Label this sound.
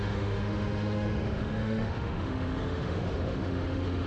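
motorcycle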